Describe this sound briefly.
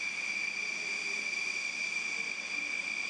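Steady high-pitched engine whine, holding the same pitch and loudness throughout.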